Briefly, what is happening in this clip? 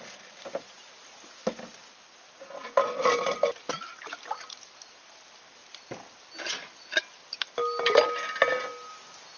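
A spoon stirring and knocking in a cooking pot: scattered small clicks.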